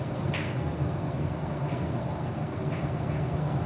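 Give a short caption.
Steady low hum of a quiet playing hall with a scattering of short, sharp clicks.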